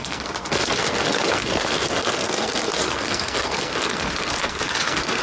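Potting compost pouring out of a plastic bag onto a wooden bench, the soil pattering down while the bag's plastic crinkles. The pour starts about half a second in and eases off near the end.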